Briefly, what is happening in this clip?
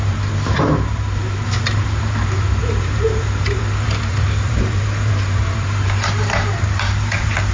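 Eggs are set into a metal pot of water.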